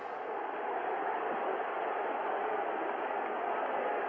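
Large stadium crowd making a steady roar of many voices.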